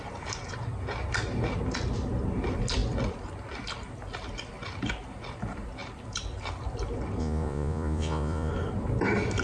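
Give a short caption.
A person chewing big mouthfuls of rice and fish close to the microphone: continuous wet, smacking mouth sounds with many small clicks, and a couple of louder clicks.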